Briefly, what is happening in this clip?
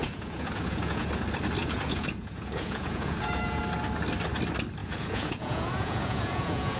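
Antique stationary gas engines and other show machinery running together in a continuous clattering din.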